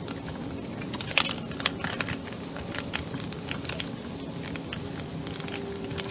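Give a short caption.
Nylon military pouches and a plate-carrier vest being handled and packed.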